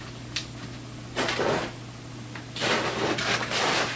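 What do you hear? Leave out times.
Craft foam and a metal straightedge being handled and shifted on a cutting mat: a few spells of brushing and scraping.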